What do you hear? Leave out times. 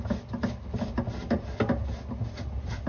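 Light, irregular clicks and knocks of a chrome tubular drain pipe and its slip nut being worked by hand, as the pipe resists going into the fitting. A steady low hum runs underneath.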